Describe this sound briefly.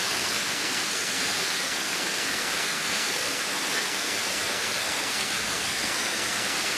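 A tall waterfall pouring down a rock face: steady rushing of falling water.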